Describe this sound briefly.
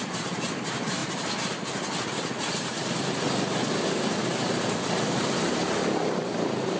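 Radial aircraft engine on a test stand running steadily, turning its propeller, with a dense, even exhaust and propeller noise that holds the same level throughout.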